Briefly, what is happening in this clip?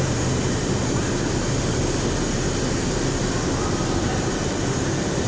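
Steady loud machinery drone with a low hum from an overhead crane hoisting a heavy turbine casing.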